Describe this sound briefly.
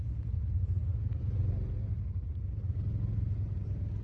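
Off-road vehicle engines running, a steady low rumble.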